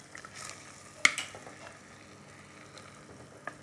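A wooden spoon scraping thick beef rendang out of a stainless steel saucepan into a ceramic bowl: faint scraping with a few light clicks, and one sharp knock of utensil on metal about a second in.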